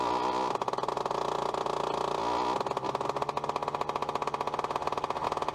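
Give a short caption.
An old tractor's two-stroke pony starting engine runs at high revs while cranking the main diesel, its note wavering in repeated surges under the load.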